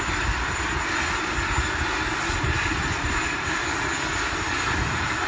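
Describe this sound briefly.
Zapata Flyboard Air's small jet turbines running steadily on the launch platform: a loud, even rushing noise with a thin high whine over it.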